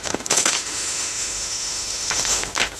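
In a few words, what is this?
plastic wrap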